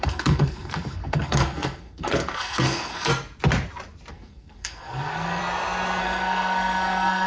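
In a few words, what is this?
heat gun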